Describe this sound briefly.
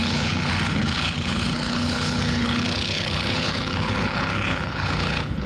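Lifted mud trucks on big mud tyres driving through a mud bog, one after another, their engines revving up and down and tyres churning through the mud.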